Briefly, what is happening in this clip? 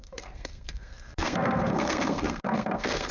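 Black walnut hulls being cracked and crushed apart by gloved hands.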